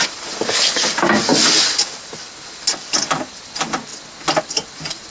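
A scatter of light clicks and knocks at irregular intervals, the loudest a little over a second in.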